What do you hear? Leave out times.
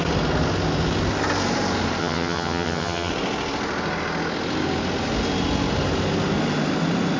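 Farmtrac 45 tractor's turbocharged three-cylinder diesel engine running steadily under load while pulling a 13-tine cultivator through the soil.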